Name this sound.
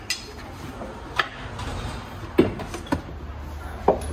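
impact wrench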